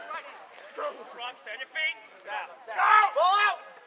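Voices shouting and calling out at a rugby match, with two loud, drawn-out yells about three seconds in.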